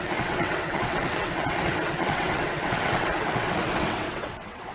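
Amtrak Acela Express electric trainset passing the platform at speed: a loud rush of wheels on rail and air with a few sharp wheel clicks, dropping off about four and a half seconds in as the power car goes by.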